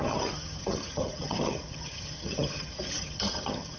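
Wooden spoon stirring meat and tomato sauce in a stainless steel pot, with irregular scrapes and knocks against the pot over a faint steady sizzle.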